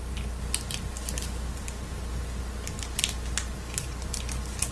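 Snack bar wrapper crinkling and crackling as it is opened, in irregular sharp snaps that grow busier in the second half, over a steady low hum.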